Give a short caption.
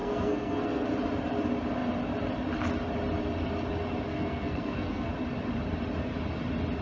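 Push-pull regional train of n-Wagen coaches with a class 111 electric locomotive moving along the platform.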